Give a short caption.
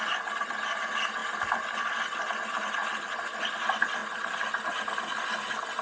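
De'Longhi La Specialista's steam wand hissing steadily in a stainless pitcher of cream, with small crackles as it froths the cream into foam.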